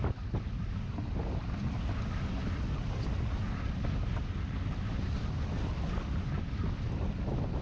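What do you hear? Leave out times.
Wind buffeting the microphone over the rush of water along the hull of a heeled sailboat under way.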